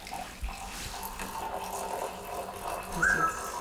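Water poured from a kettle into a mug. A short squeak about three seconds in.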